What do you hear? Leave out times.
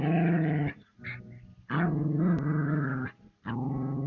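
Small terrier growling at a rearing cobra.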